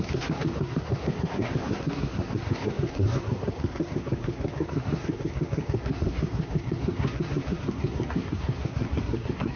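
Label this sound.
diesel engine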